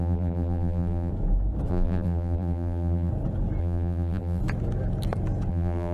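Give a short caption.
Vehicle engine and road noise picked up by dashcams, changing abruptly several times as one recording cuts to the next.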